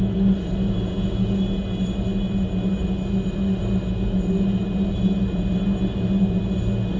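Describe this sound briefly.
Rescue helicopter on a helipad with its engine running and rotors turning, not yet shut down: a steady low hum and rumble under a high, even turbine whine, heard through a window.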